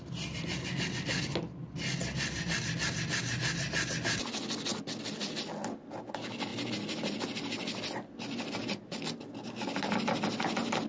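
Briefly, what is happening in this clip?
Rusty steel claw-hammer head scrubbed rapidly back and forth by hand on a gritty abrasive surface.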